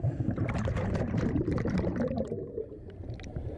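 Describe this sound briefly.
Scuba diver breathing through a regulator, heard underwater.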